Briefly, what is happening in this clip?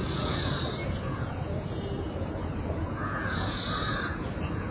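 Insect chorus.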